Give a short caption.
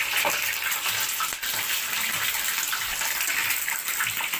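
Chicken pieces deep-frying in hot oil in a shallow pan: a steady sizzle full of fine crackling and popping.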